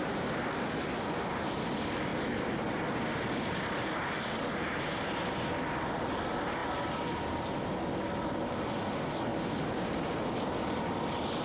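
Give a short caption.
Airbus H145 helicopter running on the ground with its rotor turning: a steady high turbine whine over loud rotor noise.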